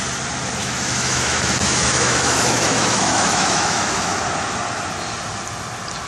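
A pickup truck driving past on the street: tyre and engine noise swelling to a peak about two and a half seconds in, then fading away.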